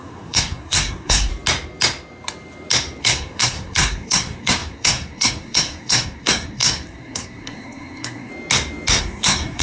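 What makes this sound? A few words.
hammer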